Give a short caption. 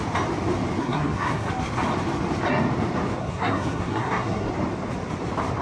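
A loaded coal train running past.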